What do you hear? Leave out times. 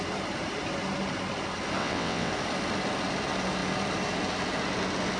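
A 12 V 150 W car heater fan running steadily: an even rush of blown air with a faint low hum underneath.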